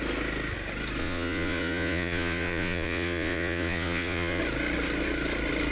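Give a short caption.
Honda CRF250L's single-cylinder four-stroke engine running as the bike is ridden over a rocky dirt trail.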